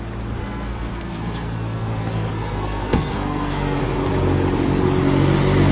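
A motor vehicle's engine running at a steady pitch, growing steadily louder as it comes closer, with a single short knock about three seconds in.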